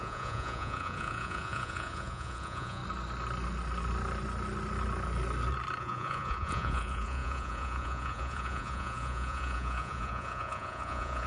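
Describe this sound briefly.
Electric drill with a countersink bit running steadily and cutting out rivet holes in the friction lining of a transmission brake band; a steady whine over a low hum.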